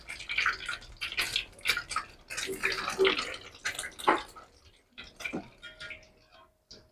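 Potato patties (bergedil) frying in hot oil in a wok: an irregular sizzling crackle as patties are dropped in. It thins out into scattered crackles near the end.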